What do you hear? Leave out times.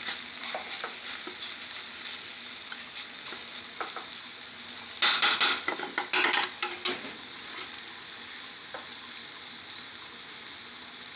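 Chopped spinach sizzling in hot oil with garlic and onions in a large metal pot, just added to the pan.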